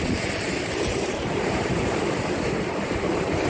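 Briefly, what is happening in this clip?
Sea waves washing against a sloping concrete seawall, with wind buffeting the microphone.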